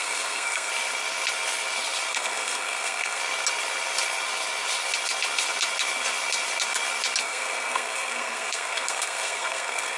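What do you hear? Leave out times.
Wooden spatula stirring and tossing rice in a nonstick pan, with irregular sharp clicks and knocks as it strikes the pan.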